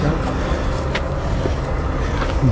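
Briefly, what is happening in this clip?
A heavy truck engine running steadily during a rollover recovery.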